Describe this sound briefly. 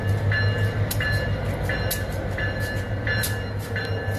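Diesel locomotive rolling slowly at street level, its engine running with a steady low hum.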